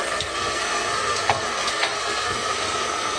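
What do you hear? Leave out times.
KitchenAid 5-quart stand mixer running at a steady speed with a whine over its motor hum, its flat beater working pound cake batter in the steel bowl.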